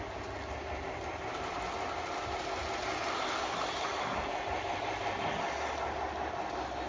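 Several LGB large-scale model trains running together on their track: a steady mechanical hum and rattle from the locomotive motors and the wheels on the rails.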